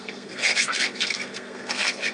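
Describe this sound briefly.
Water splashing irregularly in a boat's fish well as a hand reaches in after a fish, with a steady hum underneath.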